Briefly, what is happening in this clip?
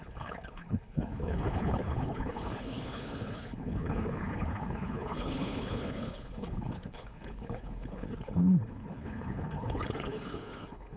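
Scuba diver breathing underwater through an Atomic regulator.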